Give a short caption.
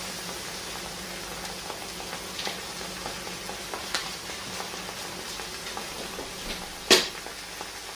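Molten lava hissing and sizzling as it burns into a laptop, with scattered crackles and pops.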